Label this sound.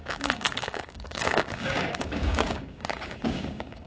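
foil wrapper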